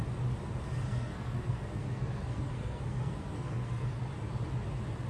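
Steady outdoor background noise with an even low rumbling hum.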